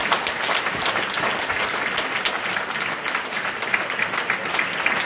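Congregation applauding, many hands clapping at once without letup.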